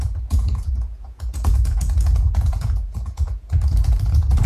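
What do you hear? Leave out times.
Typing on a computer keyboard: rapid keystrokes in three runs.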